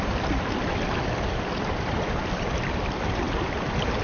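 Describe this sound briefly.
Shallow river water running steadily over rocks in a riffle.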